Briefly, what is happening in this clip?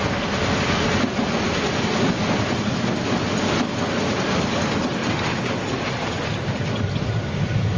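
Narrow-gauge steam train hauled by Saxon steam locomotives working hard, its exhaust and the clatter of coaches on the rails growing louder as it approaches.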